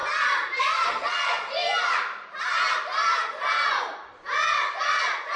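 A group of young boys shouting together in unison, a team chant in short rhythmic bursts, with brief breaks about two and four seconds in.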